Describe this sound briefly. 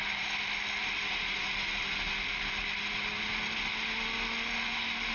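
Motorcycle engine running hard at speed, with heavy wind rush on the bike-mounted camera's microphone; the engine pitch wavers up and down as the revs change.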